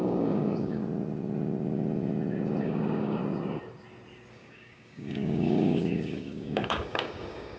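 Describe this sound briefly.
Domestic cat growling.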